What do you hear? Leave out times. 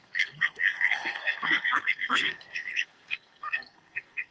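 Flock of ducks quacking and chattering in quick runs of calls.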